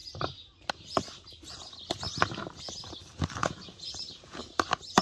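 Metal spoon stirring and tossing a chopped cucumber and tomato salad in a plastic bowl: irregular clicks and knocks of the spoon against the bowl. Birds chirp in the background.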